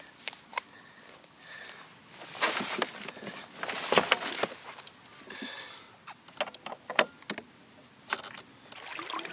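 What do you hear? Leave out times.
Water splashing and trickling around a kayak, with scattered sharp clicks and knocks from handling on board.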